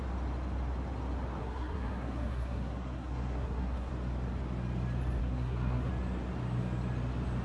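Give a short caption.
Busy road traffic.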